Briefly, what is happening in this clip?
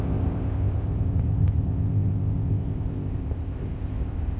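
Vehicle driving at road speed, heard from inside the cab.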